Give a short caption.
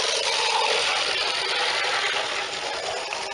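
Small live-steam engine of a garden-railway model steam tram running, a steady hissing noise of escaping steam and working parts.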